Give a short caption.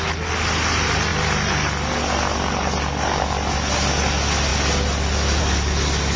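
Aircraft engine running steadily, a constant low drone that holds the same pitch throughout.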